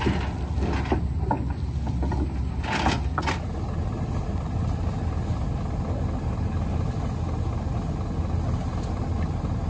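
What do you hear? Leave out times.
Tilt-tray tow truck's engine idling steadily.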